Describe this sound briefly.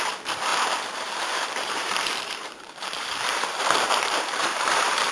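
Tissue-paper packaging crinkling and rustling as it is pulled open and unfolded by hand, with a couple of brief pauses.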